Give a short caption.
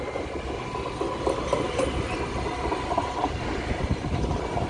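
DB class 442 (Talent 2) electric multiple unit running along the station tracks, its wheels rumbling on the rails.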